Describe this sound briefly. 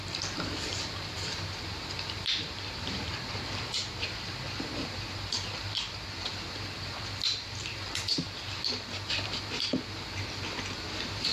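Close-miked eating sounds: irregular wet mouth clicks and lip smacks as two people chew rice and side dishes. A steady low hum runs underneath.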